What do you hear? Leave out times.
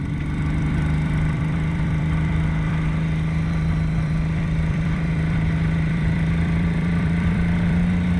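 Yamaha XS850's three-cylinder engine running under way on the road, its note climbing slowly in pitch as the bike gathers speed.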